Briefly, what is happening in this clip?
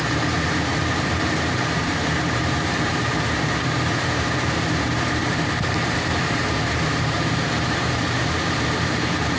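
Gas furnace running with a steady hum.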